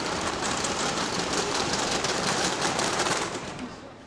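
Luggage trolley's wheels rolling across a tiled floor, a steady loud rattle that fades away near the end.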